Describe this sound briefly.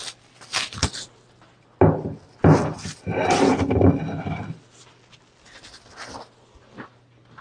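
Plastic cling wrap crinkling and rustling as it is peeled off a glass deviled-egg platter, in several bursts.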